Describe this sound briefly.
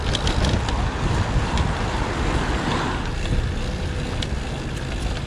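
Wind buffeting a GoPro's microphone while riding a road bike at speed: a heavy, uneven rumble throughout, with a few short clicks.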